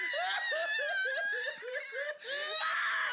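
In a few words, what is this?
laughter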